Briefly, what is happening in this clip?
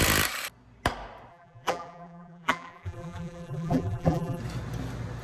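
Cordless impact wrench rattling in two loud bursts on a forklift's wheel nuts.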